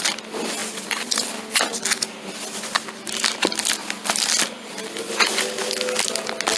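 Clear plastic magazine bags crinkling and clicking as old magazines are handled and flipped through on a rack, a scatter of irregular sharp crackles. Faint steady tones sit underneath.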